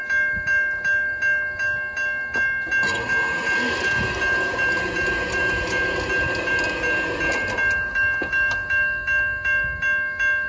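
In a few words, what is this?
crossing bell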